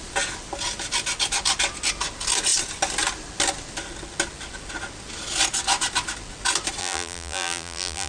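Designer paper being cut into and handled: faint, irregular scratchy rustles and snips of cardstock.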